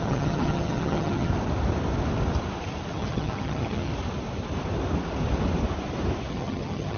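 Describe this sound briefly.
Steady rumbling wind buffeting the microphone, its gusts rising and falling without a break.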